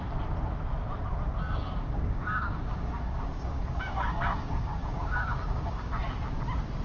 23:39 Berlin, Buch, Moorlinse - pond, wetland ambience
Deutschland, October 2021